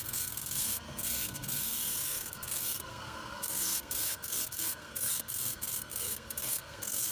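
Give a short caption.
Motor-driven sanding drum grinding the edge of a layered sandal sole: a loud abrasive hiss that comes and goes as the sole is pressed on and eased off, over the steady hum of the spinning drum.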